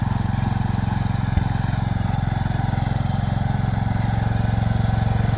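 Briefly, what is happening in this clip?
1967 Cub Cadet 122 garden tractor's single-cylinder Kohler engine running steadily.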